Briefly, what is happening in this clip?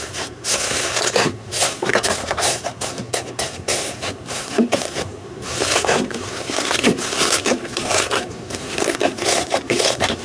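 Hands squeezing and tearing fluffy, foam-textured slime: a dense, irregular run of soft crackles and crunches.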